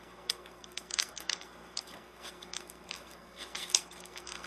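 Shattered glass back panel of an iPhone 4 being picked and pried at with a thin metal tool: irregular small clicks and crunches as the glass cracks and chips off, the sharpest click about four seconds in.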